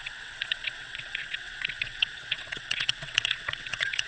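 Water drops and spray pattering irregularly onto the camera, coming thickest about three seconds in, over the steady echoing din of an indoor water park.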